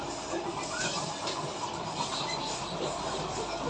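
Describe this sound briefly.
Kawasaki Sifang C151A metro train heard from inside the car while it runs along the track: a steady rumble and hiss of the moving carriage.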